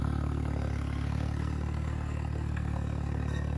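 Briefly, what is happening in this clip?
Farmtrac 60 tractor's three-cylinder diesel engine running steadily under load as it pulls a tine cultivator through dry soil.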